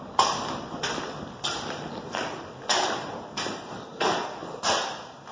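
Steady walking footsteps on a bare concrete floor, about nine steps at roughly three every two seconds, each step ringing briefly in an empty drywalled room.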